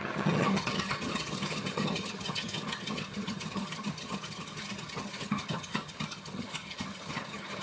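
Hard-boiled eggs rattling and knocking against each other and a lidded stainless steel pot as it is shaken rapidly, a fast continuous clatter. The shaking cracks the shells all over so they come loose for easy peeling.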